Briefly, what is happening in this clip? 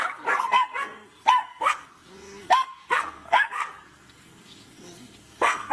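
Chihuahuas barking: a long-haired chihuahua yaps in quick runs of high barks.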